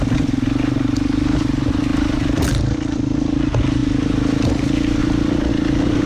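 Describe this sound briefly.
Husqvarna FE 250 four-stroke single-cylinder enduro motorcycle engine running under load at a fairly steady pitch, the revs wavering briefly a couple of times. A few sharp knocks stand out over it.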